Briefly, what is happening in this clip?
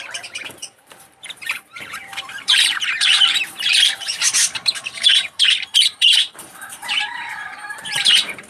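Budgerigars chattering, with bursts of quick, sharp chirps and warbles and short lulls between.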